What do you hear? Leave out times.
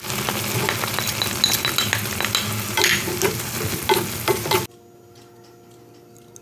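Chicken pieces sizzling loudly in a hot wok as they are stirred.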